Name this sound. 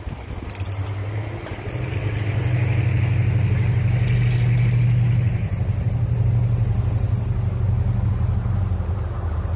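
motor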